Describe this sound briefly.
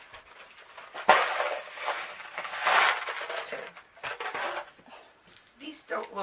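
Cardboard candy box being torn open and handled in irregular rustling, crackling bursts.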